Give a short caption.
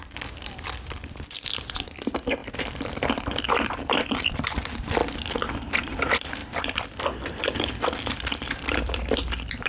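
Close-miked chewing and biting of chewy cheese-filled rice cakes (tteok) in spicy rabokki sauce: irregular wet, sticky mouth clicks and smacks.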